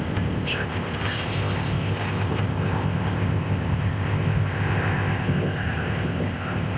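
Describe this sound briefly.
Steady city street traffic heard while riding along, with a constant low rumble of engines and road noise.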